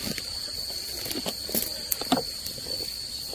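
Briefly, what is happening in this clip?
Steady high-pitched insect chirring outdoors, with a few soft scattered scuffs or clicks, likely footsteps or handling. No engine is running.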